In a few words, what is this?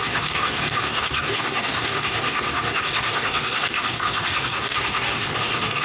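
pencil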